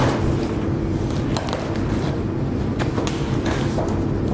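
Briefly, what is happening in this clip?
Fabric of a Godox softbox rustling and scraping, with light knocks and clicks as the diffuser is fitted and pressed into place around the rim by hand.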